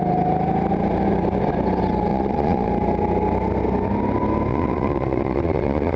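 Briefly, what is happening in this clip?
Go-kart engine heard onboard at racing speed, its pitch climbing on the straights and dropping into the corners, over and over through the lap.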